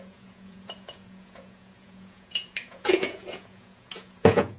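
A few sharp clinks and knocks of kitchenware being handled beside a frying pan: a spoon and a glass spice jar. The loudest is a heavier knock about four and a half seconds in.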